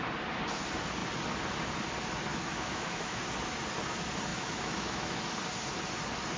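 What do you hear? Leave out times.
Steady rushing air in an inflatable spray booth: the booth's blower running.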